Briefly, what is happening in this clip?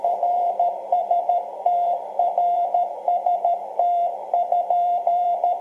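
Morse code on a shortwave transceiver on 10.105 MHz (30 m band): a keyed beeping tone in a band of receiver hiss.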